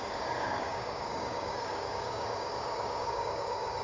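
Steady hiss with a faint high-pitched hum, unchanging, with no distinct sounds standing out.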